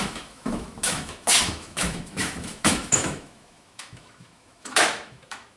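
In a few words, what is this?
fuse box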